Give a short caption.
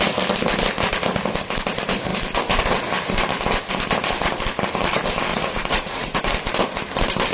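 A long ground-laid string of firecrackers (a cracker chain) going off along its length in a rapid, unbroken run of sharp bangs.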